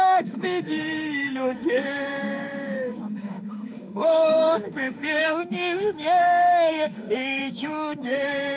Obelių seniūnija, Lithuania - old russian man
old russian man
8 August